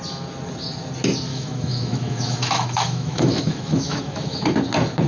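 Sharp, irregular clicks and taps of steel pliers gripping and turning a rusted, headless bolt as it unscrews from the washing machine body, about half a dozen in all, over a low steady hum.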